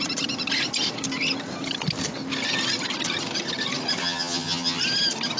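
Hens making short, soft high calls while shovelfuls of compost patter down onto and through a welded-wire ring, with scattered clicks and knocks. A faint steady low hum runs underneath.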